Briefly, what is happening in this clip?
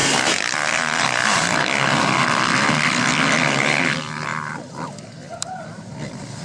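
A pack of motocross bikes racing through a corner, many engines revving hard and overlapping.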